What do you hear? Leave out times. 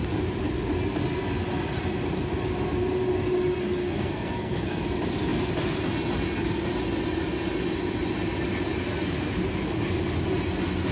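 Freight train cars rolling past, a steady noise of steel wheels running on the rails.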